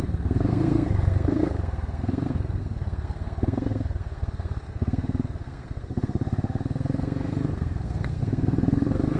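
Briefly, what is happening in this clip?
Dirt bike engine on a steep trail climb.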